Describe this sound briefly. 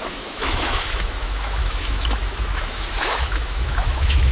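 Bare feet wading through a shallow, rocky stream, a quiet splash with each step.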